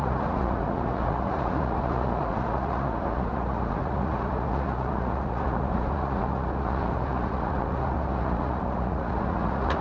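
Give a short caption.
Scania bus's diesel engine and tyre noise heard from the driver's cab, cruising steadily on the expressway: a constant low drone with a few faint ticks from the cab.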